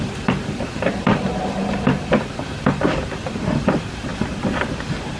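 Knife sawing through a loaf of banana bread on a wire cooling rack, with light, irregular clicks and knocks of the blade and rack, about one every second.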